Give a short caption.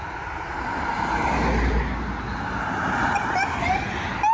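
Road noise from a passing vehicle swells and fades.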